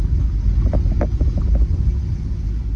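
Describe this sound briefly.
Engine and road noise heard inside a moving vehicle's cabin.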